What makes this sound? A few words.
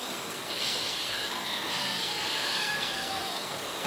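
birds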